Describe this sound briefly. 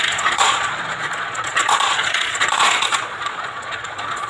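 Dozens of marbles rattling and clicking as they spin around and drop through translucent plastic funnels and tubes of a marble run.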